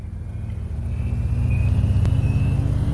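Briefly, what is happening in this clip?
Background soundtrack.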